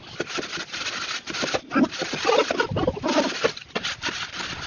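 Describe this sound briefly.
Scraping and knocking of a wooden straightedge worked along wet sand-cement floor screed.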